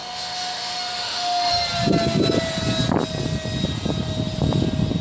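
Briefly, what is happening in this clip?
The 64 mm electric ducted fan of a Hobbyking T-45 Goshawk RC jet whining in flight.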